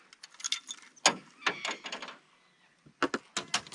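Clicks, knocks and rattles of fishing gear being handled in a small boat, coming in three short clusters, the loudest knock just over a second in.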